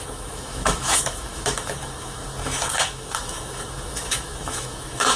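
Clear plastic CD case being handled and turned over on a table: a few sharp clicks and light rustles, the loudest near the end.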